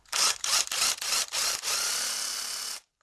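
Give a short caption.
Workshop tool sounds on wood.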